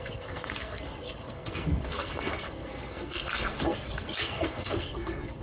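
A hyacinth macaw's beak making faint, irregular clicks and crunches as it bites and chews, about half a dozen over the stretch.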